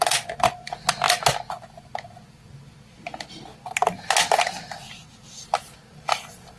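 Fuji DL-95 compact film camera's panorama switch being slid back and forth with the thumb: sharp plastic clicks, a cluster in the first second and a half and another about four seconds in, then a few lighter handling clicks near the end.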